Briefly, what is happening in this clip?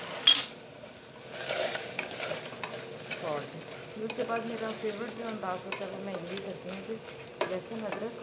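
A spatula stirring and scraping mutton and spice masala around an aluminium pressure-cooker pot, with the meat sizzling as it fries.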